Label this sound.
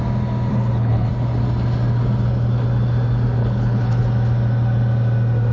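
bulldozer engine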